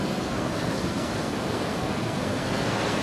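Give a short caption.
Steady rushing noise with a low hum from parked electric Zentralbahn trains standing under the station hall, their ventilation and air-conditioning running.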